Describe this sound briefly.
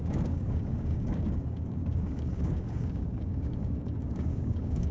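Steady engine and road rumble inside a moving car's cabin, with a few faint clicks.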